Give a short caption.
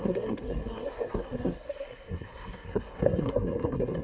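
Muffled underwater gurgling and rumbling of scuba divers' exhaled bubbles and moving water, picked up by a camera under water. The sound dips briefly a few times between breaths.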